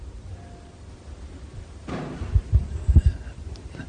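Low steady hum from the microphone line. About two seconds in comes a short cluster of low thumps with some rustling, picked up close to the microphone.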